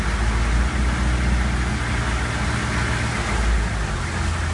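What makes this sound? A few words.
diesel engine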